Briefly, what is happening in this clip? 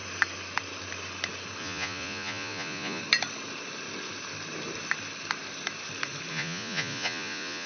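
Knife clicking and tapping against a steel plate while cubing a block of paneer, with many short sharp ticks throughout. Under it runs a steady frying sizzle from the pan on the camping stove.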